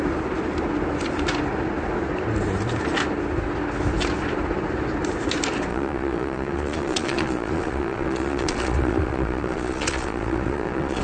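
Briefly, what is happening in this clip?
Paper pages of a book being handled and turned, with short crisp rustles and clicks at irregular moments over a steady background rumble.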